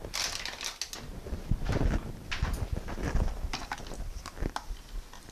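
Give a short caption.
Irregular light knocks, taps and rustles of household objects being handled and set down on a table: a cardboard cracker box, an apple and a small bottle.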